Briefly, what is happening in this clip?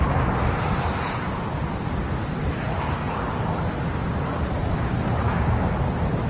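Steady wind noise buffeting the microphone, rising and falling slightly with the gusts.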